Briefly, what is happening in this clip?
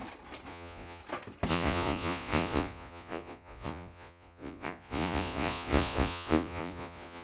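Boxing-gloved punches landing on a hanging heavy punching bag in repeated flurries, with hard breathing between them.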